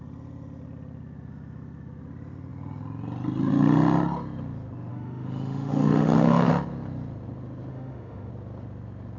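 Indian Chieftain V-twin motorcycle engine running under way. The throttle opens up twice, about three and a half and six seconds in, making the bike briefly much louder before it settles back to a steady cruise.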